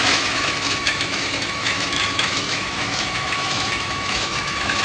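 Lego Power Functions train running on plastic track: a faint, steady motor whine with light clicking from the wheels and gears.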